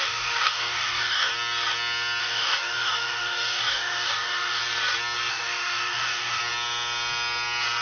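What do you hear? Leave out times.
Electric hair clippers running and cutting hair: a steady buzz whose texture flickers unevenly as the blades pass through the hair.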